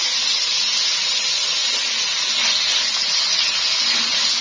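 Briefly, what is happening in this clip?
Boneless chicken pieces sizzling steadily in oil in a non-stick wok over medium heat.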